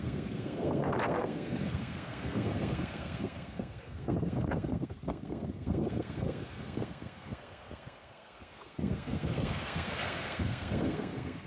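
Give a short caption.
Small sea waves washing up and draining back over a sand and pebble beach.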